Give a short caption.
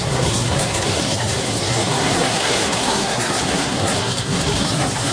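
Tezgam passenger train running along the track, heard from aboard: a steady rumble of wheels on the rails.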